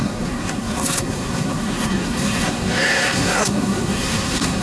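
Clear plastic bag crinkling as a hand pulls it open: a short rustle about a second in and a longer, louder one about three seconds in, over a steady low hum.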